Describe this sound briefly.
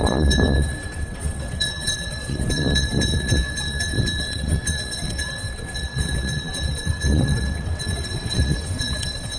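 Walking sounds.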